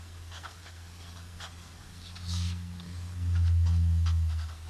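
Marker pen writing on paper: short, faint scratching strokes as handwriting goes down the sheet, over a low hum that swells about two-thirds of the way through.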